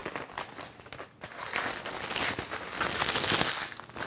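Airtight plastic bag crinkling and rustling as it is pulled off a spool of 3D printer filament, with a brief lull a little over a second in and the busiest crinkling in the second half.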